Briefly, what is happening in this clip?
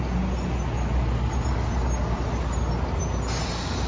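Urban road traffic: a steady low rumble of passing vehicles.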